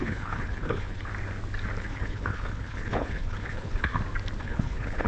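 Red deer feeding at a pile of scattered feed: faint, irregular crunching and rustling as they chew and nose through it, over a steady low electrical hum.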